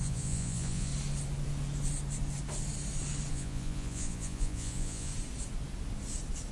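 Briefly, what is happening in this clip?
Fingers rubbing and pulling through hair against the scalp during a scalp massage: soft, scratchy rustling in repeated strokes.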